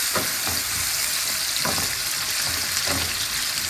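Sliced onions, tomatoes and fresh pepper sizzling in hot groundnut oil in a flat pan, stirred with a spatula that knocks and scrapes against the pan a few times.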